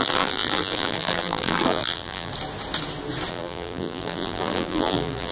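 Paper leaflets and cardboard laptop packaging rustling and crinkling as they are handled, with a sharp tap about two seconds in. Quieter handling follows, with another rustle near the end.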